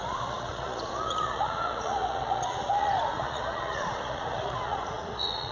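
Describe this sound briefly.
Basketball sneakers squeaking on a hardwood court in a large gym: many short, rising-and-falling squeaks as players run and cut, with a basketball bouncing and low thuds of feet.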